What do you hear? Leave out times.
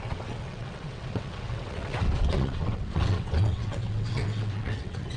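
A 4WD's engine running at low speed while it tows a trailer over a rough bush track, with knocks and rattles from the vehicle and trailer bouncing over ruts.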